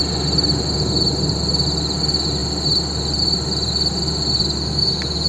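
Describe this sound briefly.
Cessna 172's piston engine and propeller droning as the plane climbs away, growing slowly fainter as it recedes. A steady, high, wavering tone sits over it.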